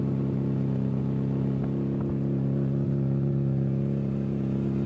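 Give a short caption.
2008 Honda CBR600RR's inline-four engine running through a Yoshimura RS-5 carbon-fibre slip-on exhaust.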